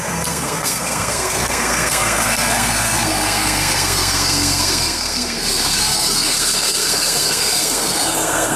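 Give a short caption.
A Tata truck's diesel engine runs close by under load as the truck creeps along a gravel track.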